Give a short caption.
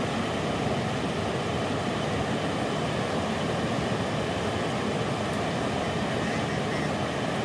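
Loud, steady rush of a swollen, fast-flowing river.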